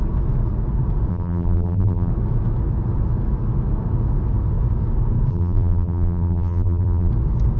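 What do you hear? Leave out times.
Stage 2 remapped Volkswagen Scirocco driving at a steady pace: a steady low engine and road rumble with no revving.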